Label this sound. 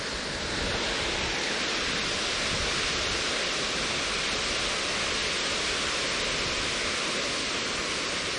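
rushing noise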